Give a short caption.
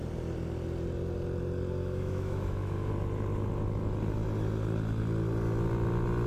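Big-bore (63 mm) Yamaha Lagenda 110ZR two-stroke engine pulling hard at speed under the rider.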